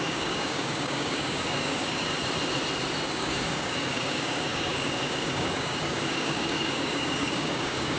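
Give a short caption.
CNC wood rotary cutting machine (veneer peeling lathe) running at speed while it peels a log into veneer. It makes a loud, steady mechanical noise with a high whine over it.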